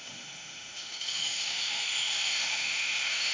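Angle grinder working steel square tubing: a steady harsh hiss of the disc on the metal that gets clearly louder about a second in, as it bears down harder, and then holds.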